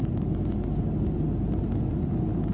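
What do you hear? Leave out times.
Steady low rumble inside the passenger cabin of an Airbus A330-200 in flight: engine and airflow noise, even and unchanging.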